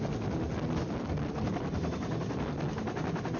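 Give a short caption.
Bell UH-1 Huey helicopter in flight, heard from the cabin with the side door open: the two-blade main rotor's rapid, even beat over a steady rush of noise.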